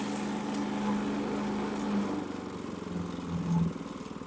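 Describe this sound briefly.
Mighty Mac chipper shredder's 3 hp Briggs & Stratton engine running steadily.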